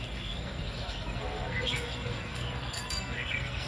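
Birds chirping: many short, quick calls and whistles, some rising or falling, over a steady low background rumble.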